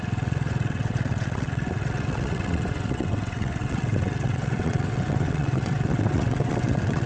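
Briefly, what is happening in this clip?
Motorcycle engine running while riding along a rough dirt track.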